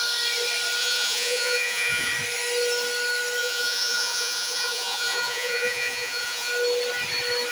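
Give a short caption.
Electric long-handled drywall sander with a dust-extraction hose running at a steady high whine while sanding a wall, with scattered low knocks.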